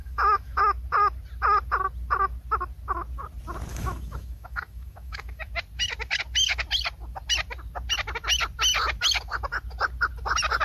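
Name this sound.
chukar partridge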